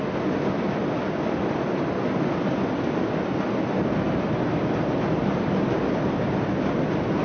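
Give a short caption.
Steady rush of wind buffeting the microphone mixed with rushing water, recorded aboard a moving river boat.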